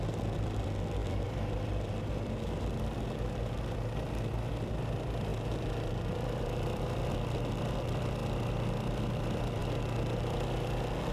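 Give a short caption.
Off-road motorcycle engine running steadily as it rides over rough ground, heard from on the bike.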